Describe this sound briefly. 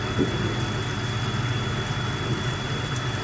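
Steady low hum of an aquarium air pump running, with a faint steady high-pitched whine.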